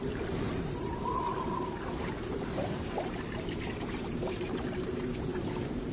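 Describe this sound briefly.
Namib Desert horses at a water trough: short wavering whinnies over a steady low rush of noise.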